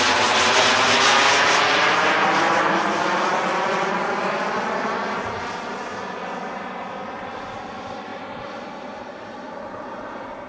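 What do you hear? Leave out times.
Frank V-Raptor model jet turbine of a 1:3-scale Messerschmitt P1110 model jet flying past overhead.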